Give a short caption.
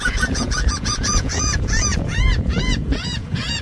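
Gulls calling.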